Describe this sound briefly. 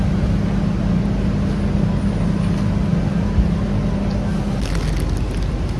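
Steady low hum of supermarket ambience from refrigerated display cases.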